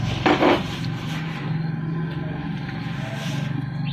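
A nearby engine idling with a steady low hum. About half a second in there is a short, sharp, loud sound, with a smaller one straight after.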